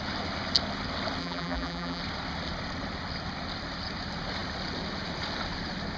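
Creek water swollen by heavy rain runoff rushing steadily through the inlet under a bridge, an even wash of noise. A brief sharp click just under a second in.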